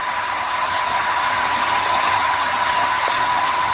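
Steady background hiss with a faint, constant high-pitched whine held on one note throughout; no speech.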